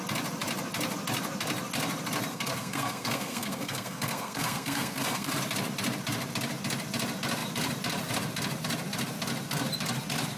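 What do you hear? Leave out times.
Large old twin-cylinder engine with big flywheels running, a steady beat of exhaust strokes over a loud hiss.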